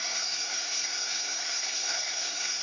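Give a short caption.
Heat gun running steadily, an even rush of air with a high whine, blowing hot air over wet glue and acrylic paint to dry it into a crackle finish.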